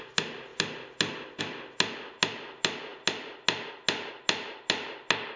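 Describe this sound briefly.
Small steel-headed hammer tapping a thin wooden wedge into the top of a stool leg's through-tenon, wedging the joint tight.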